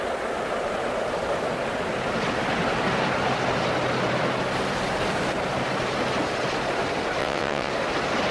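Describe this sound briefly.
Steam locomotive hauling passenger coaches past.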